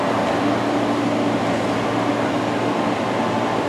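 Steady running hum and rumble of an electric train, with a constant mid-pitched tone over it.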